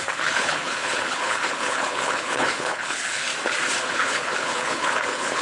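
A hand rubbing and turning a crumbly rice-flour mixture in a plastic basin, making a steady gritty rustle. Two sharper taps come about two and a half seconds in and again near the end.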